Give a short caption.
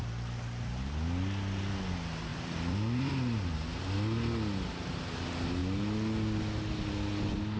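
Can-Am Maverick X3 Max side-by-side's turbocharged three-cylinder engine revving up and down several times as the machine wades through a flooded creek with a trailer in tow. Under it is the steady rush of the muddy water.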